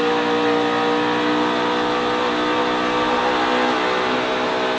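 NASCAR Cup Series stock car's V8 engine running at racing speed, heard from the car's own onboard camera; its pitch holds nearly steady throughout.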